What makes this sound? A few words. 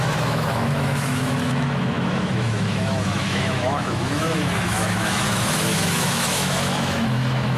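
race car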